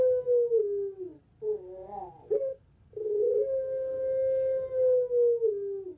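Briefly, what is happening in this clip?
Puter pelung dove (Barbary dove, Streptopelia risoria) calling its long coo.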